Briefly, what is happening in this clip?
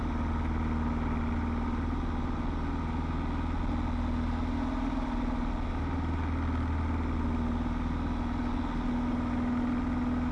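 Mudry CAP 10C's four-cylinder Lycoming engine and propeller heard from inside the cockpit, running loud and steady.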